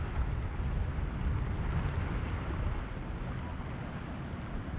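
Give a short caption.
Gusty wind rumbling on the microphone over breaking waves and surf, with a boat running through rough water.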